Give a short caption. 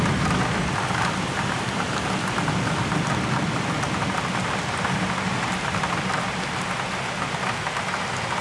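Steady heavy rain falling during a thunderstorm.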